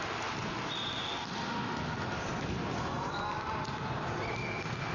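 Volleyballs being struck and bouncing on a sports hall floor, scattered sharp smacks in a dense, echoing din, with players' voices in the background.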